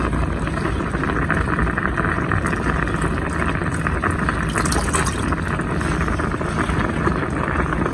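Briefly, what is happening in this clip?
Pot of fish and vegetable soup boiling steadily, a continuous fine crackle of bubbles under a lid of sweet potato leaves.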